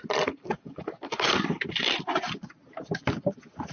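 Pocket knife slitting the packing tape on a cardboard box, and the cardboard flaps being pulled and torn open, in irregular scraping and rustling bursts with one sharp crack about one and a half seconds in.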